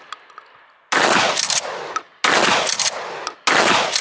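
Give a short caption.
Remington 870 Marine 12-gauge pump shotgun firing 3-inch slugs.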